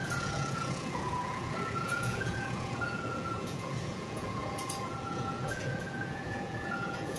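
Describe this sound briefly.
Argo Bromo Anggrek passenger coaches rolling slowly past on curved track, with a steady rumble and occasional sharp clicks.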